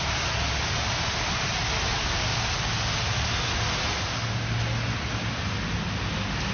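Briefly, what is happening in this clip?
Car driving along a road: steady tyre and wind noise.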